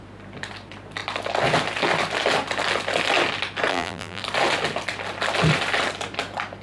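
Plastic wrapping around a stack of DVD sleeves crinkling as it is handled, starting about a second in and stopping just before the end.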